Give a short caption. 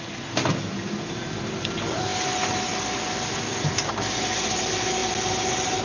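Konica Minolta bizhub 226i copier starting up its motors.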